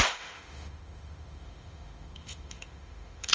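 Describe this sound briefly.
Die-cast metal toy revolver cap gun firing ring caps one at a time.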